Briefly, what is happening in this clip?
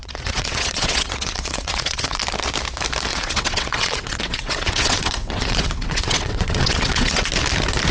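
Paper bags being crinkled and crumpled in a continuous run of dense, papery crackling.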